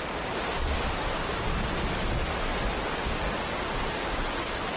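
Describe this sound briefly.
Steady rain with two rolls of thunder.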